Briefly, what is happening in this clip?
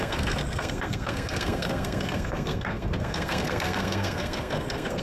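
Catamaran's anchor windlass paying out chain.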